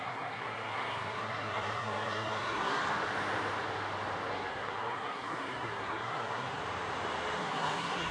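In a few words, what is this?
heavy machinery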